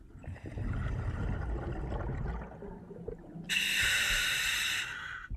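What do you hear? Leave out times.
Scuba diver breathing through an Apeks open-circuit regulator in an OTS Guardian full face mask.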